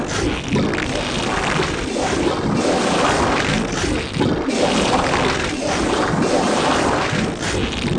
Sound effects > Human sounds and actions
• I selected many burps and farts and I improved the quality of the sound via WaveLab 11's restoration. • I created an enhanced stereo experience by merging one stereo channel with one channel delay, one slightly different only-left audio file and one slightly different only-right audio file • I created one copy 4.5 semitones low-pitched and one copy 6.5 semitones low-pitched. • I used different AutoPan settings per channel in the mergedown. I improved and enriched the file in many mixdowns and I blended variations. It's a typical cesspit death metal intro/outro. ______________________________________________ Please mix diarrhea sounds with knife sounds to create a realistic evisceration sounds.